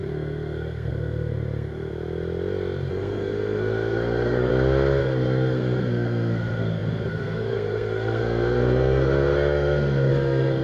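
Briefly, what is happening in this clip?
Yamaha R15 single-cylinder engine with an Akrapovic aftermarket exhaust, heard from on the bike while riding.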